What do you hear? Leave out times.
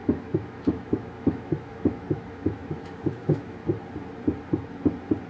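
A cat's heartbeat heard through an ultrasound machine's Doppler audio.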